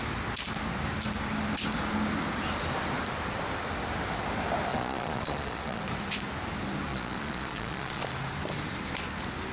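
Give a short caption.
A dumpster lid knocking as it is opened and shut to take broken brick pieces.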